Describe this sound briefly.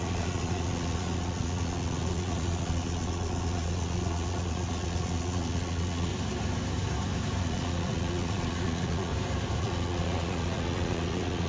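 Circular sawmill running, its large head-saw blade cutting through an ash log on the carriage: a loud, steady mechanical din of blade and power unit.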